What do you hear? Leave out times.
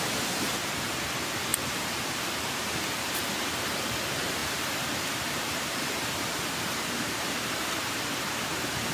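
River water rushing steadily.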